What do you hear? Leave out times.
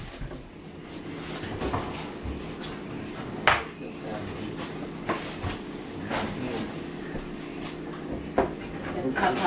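Kitchen clatter from cupboard doors and kitchenware being moved about while someone searches the cabinets for canned spinach: scattered knocks and clinks over a steady low hum.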